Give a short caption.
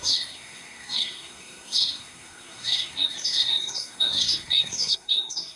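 Small garden songbirds chirping, faint: a steady run of short high chirps with bursts of twittering now and then.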